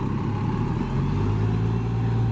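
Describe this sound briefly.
Diesel engine of a 2000 Orion V (05.503) 35-foot transit bus running as the bus pulls away.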